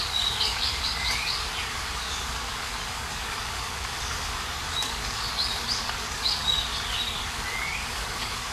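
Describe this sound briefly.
Steady hiss of falling rain.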